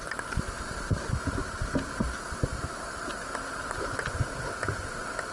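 Scattered light clicks and knocks over a faint steady hum.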